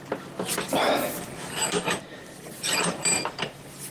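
Cast-iron bench vise being worked to crush plastic strimmer line flat, giving several sharp metallic clinks with a short ringing tail, spread over the last couple of seconds.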